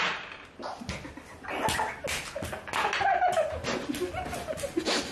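Two people reacting out loud to a mouthful of chilli-spiked ice cream: a run of sharp, breathy outbursts and short cries rather than words, with a few sharp knocks as one jumps up from the sofa.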